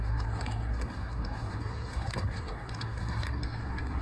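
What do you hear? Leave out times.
German shepherd chewing and crunching a raw whole chicken.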